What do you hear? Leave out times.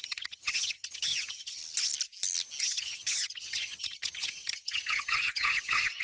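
Swiftlet calls used as a lure to draw swiftlets to nest: dense, high chattering and twittering of many birds.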